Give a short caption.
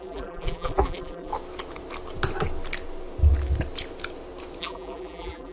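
Close-miked biting and chewing of tteokbokki, soft rice cakes and fish cake in spicy sauce.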